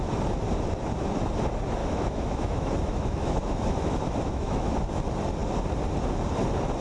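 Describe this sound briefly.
Steady wind rush over the microphone mixed with tyre and road noise from a vehicle travelling at highway speed.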